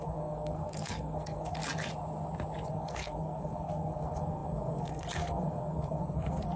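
Glossy slime being stretched and squished by hand, giving a few sticky clicks and pops over a faint steady hum. The sound drops out briefly near the end.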